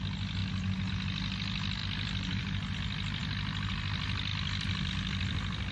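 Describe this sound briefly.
Massey Ferguson 185 tractor's diesel engine running steadily, a low even drone with no change in pitch.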